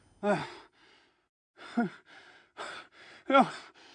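A man breathing hard with exertion: three falling, groaning exhales spaced about one and a half seconds apart, with rasping breaths in between.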